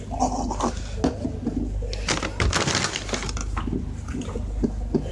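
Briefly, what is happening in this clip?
Small plastic bowls being handled and set down on a hard floor.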